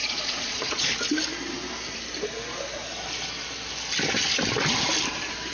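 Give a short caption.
Kitchen faucet running water into the sink.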